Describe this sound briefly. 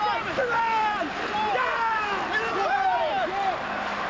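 Stadium crowd of football fans cheering and chanting, with many voices rising and falling over one another.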